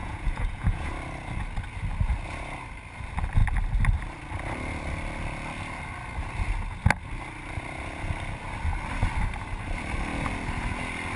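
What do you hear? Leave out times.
Yamaha WR450F's single-cylinder four-stroke dirt-bike engine revving up and down with the throttle while riding, with frequent knocks and thumps from the rough ground.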